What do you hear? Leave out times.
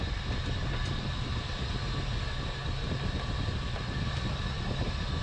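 Small fishing boat's engine and pot hauler running steadily.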